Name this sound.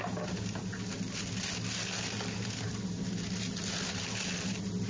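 griddle sizzle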